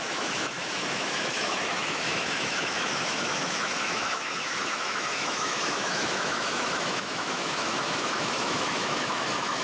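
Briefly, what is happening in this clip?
Plasma cutting torch on a CNC table running a cut through metal plate: a loud, steady hiss of the arc and its compressed-air jet, with a few brief dips along the way.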